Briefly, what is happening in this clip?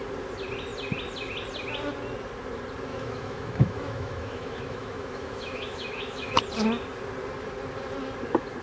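Honeybees buzzing steadily as frames from a nuc box are moved into a hive. A few sharp knocks come from the wooden frames and boxes.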